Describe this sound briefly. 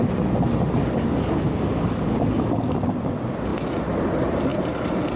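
E1 tram running on its rails: a steady rumble of wheels on track with scattered clicks and rattles.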